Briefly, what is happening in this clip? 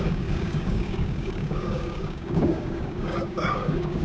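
Mountain bike ridden along a dirt forest trail, heard from a camera mounted on the rider or bike: steady rumble of knobby tyres rolling and wind on the microphone. Occasional sharp knocks from bumps in the trail are the loudest moments.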